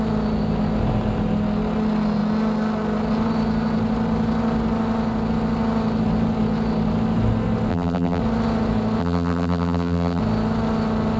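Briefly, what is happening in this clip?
Hubsan X4 Pro H109S quadcopter's brushless motors and propellers whining steadily in flight.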